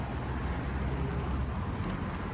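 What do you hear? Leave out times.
City street traffic: cars and SUVs passing through an intersection, a steady engine and tyre rumble.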